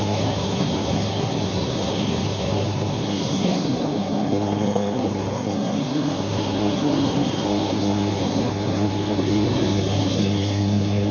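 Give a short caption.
Walk-behind gas lawn mower running steadily at a constant engine speed while mowing grass.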